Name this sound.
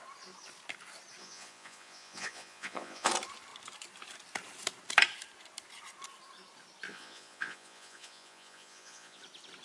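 knocks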